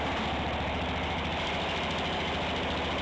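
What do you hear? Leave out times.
Murray riding lawn tractor's swapped-in 16.5 hp engine running loudly and steadily, with a fast, rattling beat.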